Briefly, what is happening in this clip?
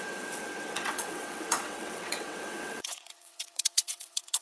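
Electric arc welding on steel rod.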